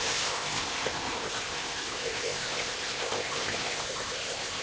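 Small stream trickling and splashing steadily over rocks.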